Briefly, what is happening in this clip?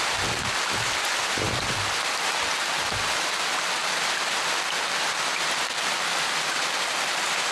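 Steady rain falling on a tent, an even hiss throughout.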